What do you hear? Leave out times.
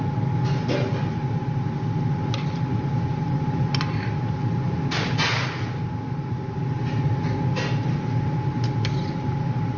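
A steady low machine hum with a thin steady tone above it, broken now and then by short clicks and knocks and a few brief noisy scrapes.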